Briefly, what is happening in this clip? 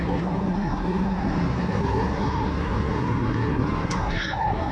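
Go-kart engine running hard, heard onboard, its pitch rising and falling through the corners.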